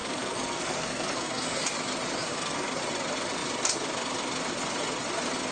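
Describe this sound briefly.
Nova RTS transit bus's Detroit Diesel Series 50 diesel engine running with a steady drone and hum, heard from on board the bus.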